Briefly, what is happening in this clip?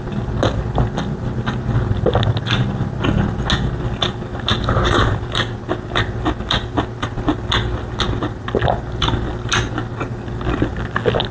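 Close-miked chewing of Bicol Express, pork stewed in spicy coconut milk, eaten with rice.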